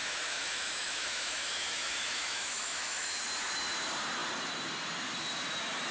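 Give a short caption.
RU-19A-300 small turbojet engine running on a test stand.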